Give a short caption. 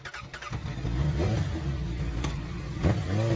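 Motorcycle engine revving in short blips.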